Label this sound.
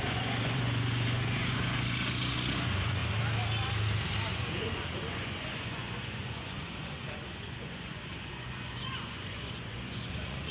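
voices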